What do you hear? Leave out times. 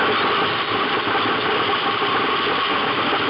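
Race car's engine running at speed, heard from inside the cabin, with road and wind noise; the sound stays at a steady level with little change in pitch.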